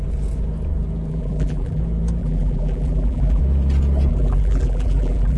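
Toyota Lite Ace van's engine running steadily as it drives a rough dirt track: a low hum that grows a little louder about one and a half seconds in, with scattered light ticks.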